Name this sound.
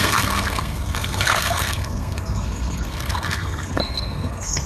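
water splash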